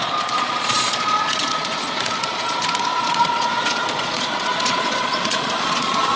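Diesel engine sound from a Bachmann Class 66 model's DCC sound decoder, a Class 66 sound file played through a small ESU speaker, running steadily with a few held tones. Light wheel clicks come over rail joints throughout as the wagons roll past.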